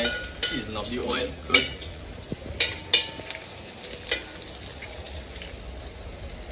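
Onion, garlic and pepper frying in oil in a large aluminium pot, stirred with a long metal spoon that clinks against the pot a few times around the middle.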